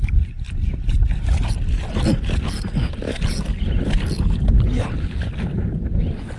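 Wind buffeting the camera microphone on a small boat at sea, with clicks and rattles from a spinning reel and jigging rod being handled and reeled. It fades near the end.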